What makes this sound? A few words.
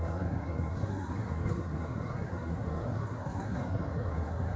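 diesel engine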